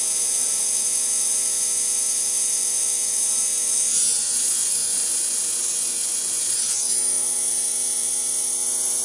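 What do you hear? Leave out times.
Tattoo machine buzzing steadily as its needle draws dark lines into the skin.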